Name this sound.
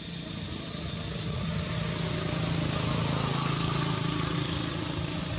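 motor vehicle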